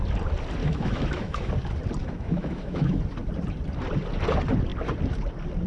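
Wind buffeting the microphone, with water slopping against a small boat's hull on open sea: a gusty, uneven rumble.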